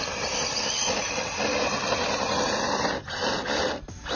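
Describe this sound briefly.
Electric motors and drivetrains of two Traxxas RC cars, a TRX-4 Sport crawler and a Ford GT, running flat out under load in a tug of war, a steady hissing whir. The Ford GT cannot move the crawler, so it is straining against the line.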